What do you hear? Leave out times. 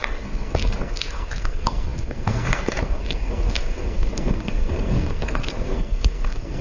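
Close-miked mouth sounds of eating soft cream layer cake.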